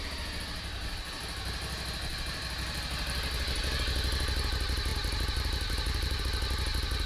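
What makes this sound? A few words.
motorcycle engine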